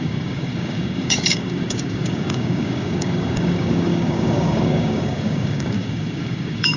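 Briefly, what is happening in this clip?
Wood campfire burning with a steady rush and small crackles. A few sharp metallic clinks ring out.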